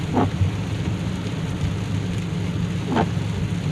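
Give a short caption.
Inside the cabin of a supercharged Chevrolet Impala SS (3.8-litre L67 V6) driving in rain: a steady low engine and road drone with rain hissing on the car.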